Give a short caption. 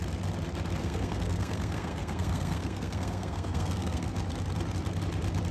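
A steady low engine drone with a constant hum, under a noisy din with faint voices.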